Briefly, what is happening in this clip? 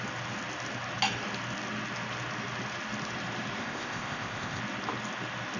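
Salmon steaks frying in melted butter in a non-stick pan, a steady sizzle.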